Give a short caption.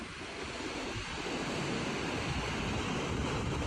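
Heavy storm surf crashing and washing over a seafront embankment, with strong wind buffeting the phone's microphone.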